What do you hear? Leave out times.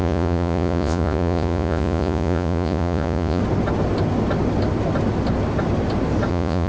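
Lorry's diesel engine and road noise droning steadily inside the cab, with the engine revs low after they have just dropped.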